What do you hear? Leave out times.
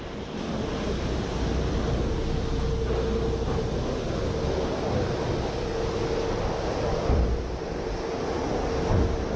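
Street noise of traffic with vehicle engines running, a steady wash of noise with a low rumble that swells and fades.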